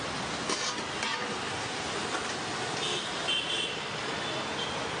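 Steady road traffic noise with a vehicle horn sounding briefly about three seconds in, and two sharp clicks about a second in.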